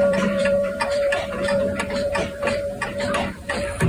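Early-1930s Garrard spring-driven, pendulum mantel clock ticking steadily and softly, with the faint ring of a chime gong still dying away. A single light knock comes near the end.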